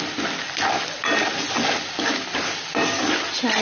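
Steel spoon stirring and scraping a thick spice-and-coconut masala around a metal pan over a light sizzle of frying, as the spice powders roast in oil. Several sharp clicks of the spoon against the pan stand out, the loudest in the first half.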